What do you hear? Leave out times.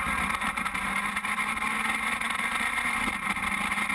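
Formula Speed 2.0 open-wheel race car's engine running, heard from the car's onboard camera with a heavy rush of wind and noise over the microphone; the engine note drifts gently up and down.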